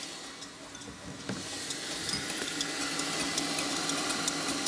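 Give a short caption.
Electric stand mixer whisking egg whites and sugar into meringue, its motor and balloon whisk running steadily in a steel bowl.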